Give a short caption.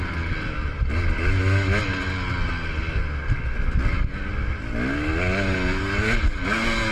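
Enduro dirt bike's engine heard from on the bike, revving up and down repeatedly as it is ridden along a rough trail, with clatter and sharp knocks from the bike over the uneven ground.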